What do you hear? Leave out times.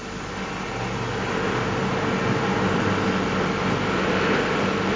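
City street traffic: a steady hum of passing vehicles.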